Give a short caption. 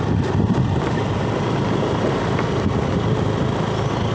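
Motorcycle engine running steadily while being ridden along a road.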